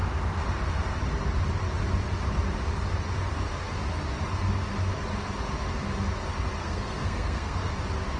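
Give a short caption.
Steady low rumble of a Siemens U2 light rail car running along the track, heard from inside the passenger cabin, with a faint steady whine above it.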